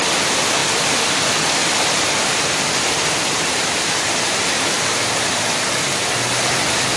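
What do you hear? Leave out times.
Heavy rain pouring steadily onto a street.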